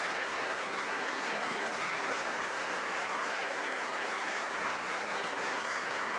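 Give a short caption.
A church congregation applauding steadily: a long, even round of many people clapping.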